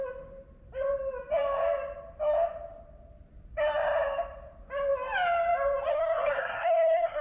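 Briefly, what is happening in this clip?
A pack of beagles baying on a rabbit's trail.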